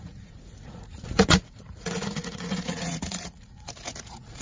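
Packing tape on a cardboard box being cut with a knife and torn open, with two sharp knocks about a second in and another just before the end.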